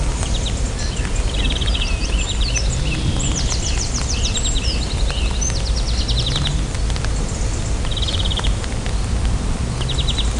Bridge Villa Camping, Crowmarsh Gifford, Wallingford, Oxfordshire, UK - Dozing and waking in the tent near the A4074
Made this recording in 2010 when I was doing a lot of exploratory walks around the A4074 road, trying to get closer to the landscape which I am often separated from by my car when I am driving on the road there. I did the walk in two parts, starting in Reading, and taking the footpaths around the A road as it is far too dangerous to walk directly on the road the whole way. I camped overnight in Wallingford on the night of the first day of walking, then met Mark early on, and walked the rest of the way into Oxford. I set up my recorder in the tent before I went to sleep, ready to record the early morning birds. Woke up, put it on, then fell back asleep. In this recording I am dozing with the birds and there is an aeroplane, a little light rain, and some tiny snoring. It was close to 8am if I remember rightly. Just recorded with EDIROL R-09 and its onboard microphones. I kept in the part at the end where I wake up and turn off the recorder!
13 June, 08:00